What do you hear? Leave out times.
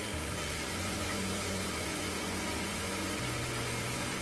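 Pressure washer spraying water onto a car's bodywork.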